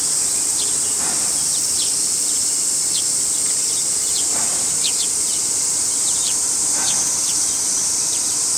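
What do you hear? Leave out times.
Chorus of insects: a steady high-pitched drone with many short chirps repeating irregularly over it.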